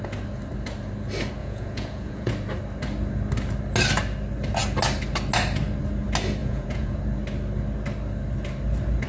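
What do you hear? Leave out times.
Occasional light knocks and clinks of kitchen handling: pieces of eggplant and a knife against a stainless steel pan and a cutting board, over a steady low hum.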